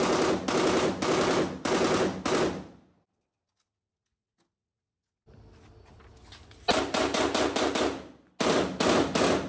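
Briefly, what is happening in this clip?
POF CW39 rifle firing on full automatic in rapid bursts.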